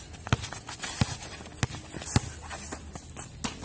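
Basketball dribbled on a concrete court: four sharp bounces about two-thirds of a second apart, with sneakers scuffing and stepping between them, and the bouncing stops in the last second or so.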